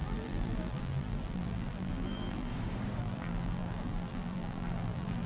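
Street traffic: a steady low engine rumble and hum that carries on throughout.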